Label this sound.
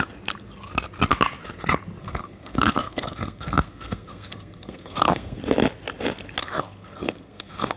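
chewing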